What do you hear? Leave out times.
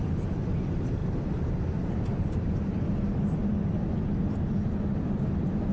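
Steady rumble of an airliner's jet engines and rushing air, heard inside the passenger cabin.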